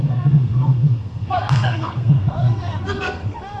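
A single sharp smack about one and a half seconds in, among high children's voices and a low steady hum.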